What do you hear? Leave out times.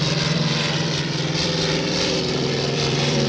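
Single-engine propeller crop-duster running as it moves along the ground, its engine note rising and falling a few times.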